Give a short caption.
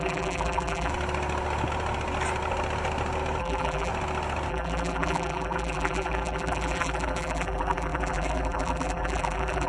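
Engine of a clay brick-making machine running steadily while its auger turns through wet clay in the feed hopper: a low hum with a steady whine above it that sags slightly in pitch as it goes.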